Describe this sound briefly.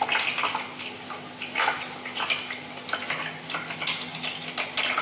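Water splashing and dripping in a pet drinking fountain as a cat paws at its falling stream, in irregular small splashes over a faint steady hum.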